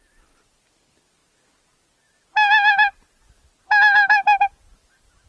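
Goose honking calls in three bouts, the middle one a quick run of pulsed honks, each with a wavering tone.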